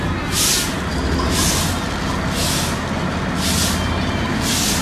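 Plastic sack of lime powder being shaken out into a metal pan, giving a hissing rustle about once a second, over a low steady hum.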